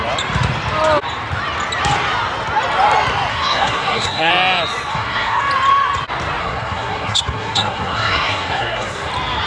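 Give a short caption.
Busy indoor volleyball hall: many overlapping voices of players and spectators calling and chattering, with sharp slaps of a volleyball being hit and bouncing off the court several times.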